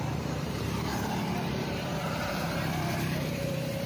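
Small motorcycle engine running as it passes along the road, its hum fading after about a second, with a fainter engine whine rising and falling later on.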